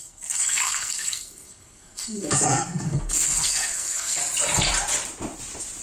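Water being poured into a pressure cooker already filled with beans, grains and meat. The pouring comes in uneven spurts, loudest about two and a half seconds in.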